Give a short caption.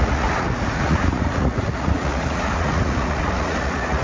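Passenger train passing on the tracks, a steady rushing of wheels on rail. Wind buffets the microphone underneath.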